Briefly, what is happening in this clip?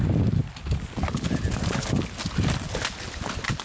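Small-arms gunfire: scattered rifle and machine-gun shots all through.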